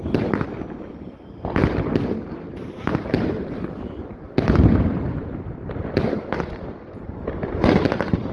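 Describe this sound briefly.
Firecrackers and fireworks going off: about a dozen sharp bangs at irregular intervals, some in quick pairs, each with a short echo.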